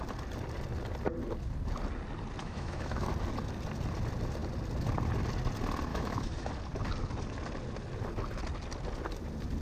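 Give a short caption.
Mountain bike descending a dirt forest trail at speed: a continuous rush of wind buffeting the microphone over the rolling noise of the tyres, with frequent small knocks and rattles from the bike over the bumps.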